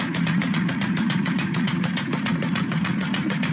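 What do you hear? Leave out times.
Homemade multi-cylinder compressed-air engine with a camshaft-driven valve train, running steadily on the workbench. Its rapid exhaust puffs of air and valve clatter come as a fast, even rhythm.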